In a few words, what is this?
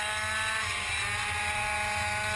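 quad engine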